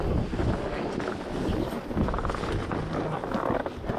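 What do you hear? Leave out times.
Wind buffeting an action camera's microphone as a rough, continuous rumble, with crunches of boots on packed snow.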